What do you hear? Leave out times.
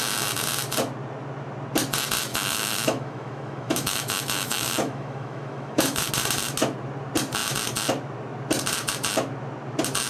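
Wire-feed welder laying short stitch welds on a steel baler rail.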